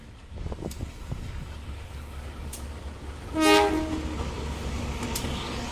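CC 201 (GE U18C) diesel-electric locomotive running light, approaching slowly and passing close by with its engine running. It gives one short horn blast about three and a half seconds in, the loudest sound here.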